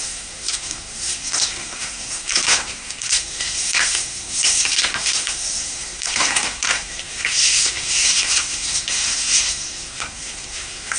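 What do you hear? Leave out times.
A sheet of paper being folded into a paper plane: irregular rustling and crinkling as it is handled and turned, with crisp snaps when folds are pressed and creased flat, a few of them sharper than the rest.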